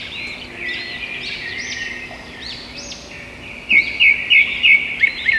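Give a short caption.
Songbirds chirping and singing.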